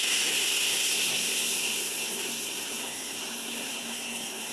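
Baking soda and vinegar reaction fizzing as foam surges up and spills out of the bottle: a steady hiss, strongest at first and slowly dying away.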